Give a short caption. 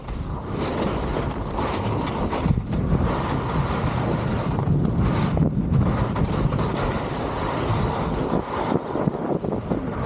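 Touring skis hissing and scraping over snow during a fast descent, with wind rushing over the microphone.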